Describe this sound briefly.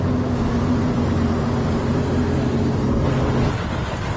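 Concrete pump truck running steadily on the job site, a loud droning engine hum.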